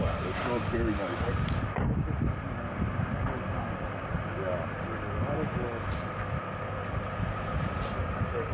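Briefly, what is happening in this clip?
BMW E39 5 Series engine idling steadily.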